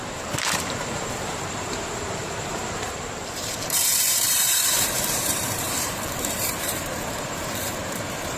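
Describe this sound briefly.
Camp cooking handling sounds.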